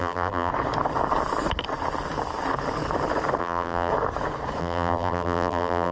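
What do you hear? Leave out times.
Mountain bike riding over a leaf-covered dirt trail: a steady rush of wind on the action-camera microphone mixed with the rumble of the tyres on the ground, and a few short knocks from the bike over bumps.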